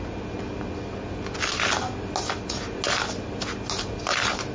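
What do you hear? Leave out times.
A metal spoon stirring dry spice seasoning in a small bowl, giving irregular gritty scrapes and light clicks of the spoon against the bowl.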